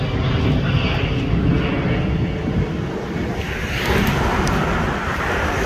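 Steady low rumble of highway traffic outdoors, with a brighter tyre-like hiss rising about four seconds in as a vehicle goes by.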